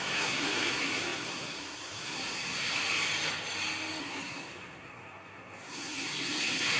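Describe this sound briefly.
Wood lathe running with a steady hum, with two sharp clicks early.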